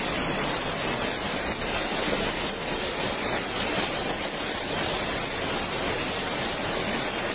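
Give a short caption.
Muddy floodwater surging in a torrent down a street, a steady rushing noise.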